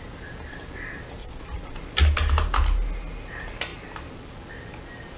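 Computer keyboard being typed on: a quick burst of keystrokes about two seconds in, with a few scattered lighter clicks around it, as a new value is entered.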